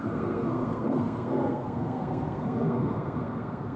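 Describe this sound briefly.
Fire engine's diesel engine running as the truck pulls out.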